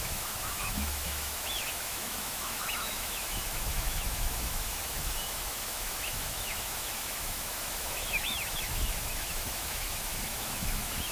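A large mixed flock of wigeon and lapwings in flight, giving many short whistled calls that overlap and come thick and fast. A low rumble of wind on the microphone runs underneath.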